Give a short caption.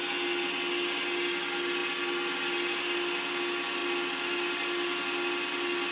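Small electric wood lathe running at speed, its motor giving a steady hum with a slight regular pulse.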